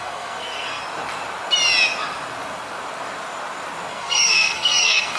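A bird giving short, falling calls. There is a faint one about half a second in, a louder one about one and a half seconds in, and then two in quick succession near the end.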